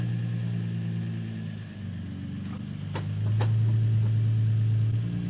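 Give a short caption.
Infiniti G35's V6 idling as the car creeps back and forth and stops on the brakes, with the engine note shifting under load. Several sharp metallic clicks come from the front suspension as the brakes bite: the sign of worn compression arm bushings.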